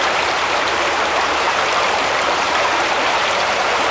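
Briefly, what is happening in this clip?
Shallow woodland brook flowing over stones, a steady even rush of water.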